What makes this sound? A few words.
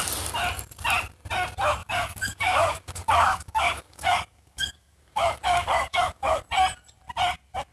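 hound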